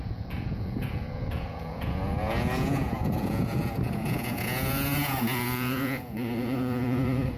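Kawasaki KX250 dirt bike engine accelerating hard past the camera: a choppy, uneven sound at first, then revving up in climbing pitch through gear changes, with a brief dip at a shift about five and a half seconds in.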